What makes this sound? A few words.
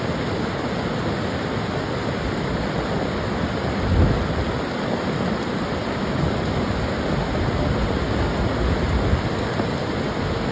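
rain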